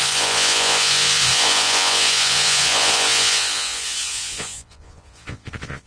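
Electric power tool running steadily, then winding down and stopping about three and a half to four and a half seconds in, followed by a few light knocks.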